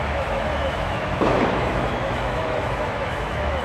Estádio da Luz Benfica, Portugal - Stadium ambience Benfica - Vitória de Setubal
Soccer match between Sport Lisboa Benfica vs Vítória Futebol Clube
Benfica scores a goal in the final part (1'51'') of the sound.
Recorded from the press tribune
H6 Zoom recorder
XY stereo recording
Lisbon, Portugal, 4 May 2014, ~19:00